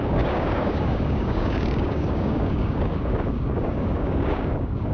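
Steady wind rushing over the microphone of a moving Yamaha Aerox v2 scooter, with its engine and road noise running underneath at a constant pace.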